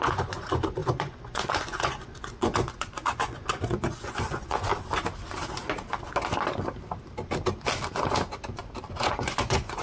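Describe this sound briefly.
Scissors cutting a slit through a folded sheet of paper: a long run of short, irregular snips and clicks.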